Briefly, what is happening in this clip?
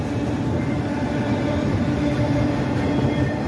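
CN freight train of autorack cars rolling steadily past close by: a continuous loud rumble of steel wheels on rail, with a steady ringing tone running through it.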